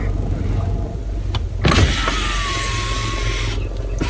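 A car's electric window motor starts with a click about two seconds in, runs with a steady whir for about two seconds, then stops abruptly near the end, over a low steady rumble.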